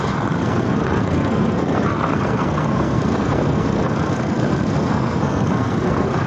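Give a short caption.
A motorbike running on the move, with dense rushing road and wind noise and no clear engine note.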